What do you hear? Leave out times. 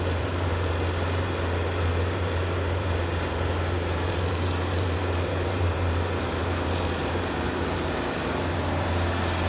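Bobcat S185 skid-steer loader's diesel engine running steadily at high throttle while manoeuvring under the weight of a heavy boulder raised in its forks.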